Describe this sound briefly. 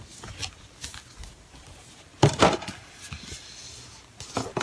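Album packaging being handled: a few sharp knocks and taps as the CD, paper inserts and the hardcover album case are picked up and set down, with a brief papery rustle.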